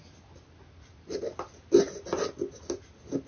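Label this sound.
soldering iron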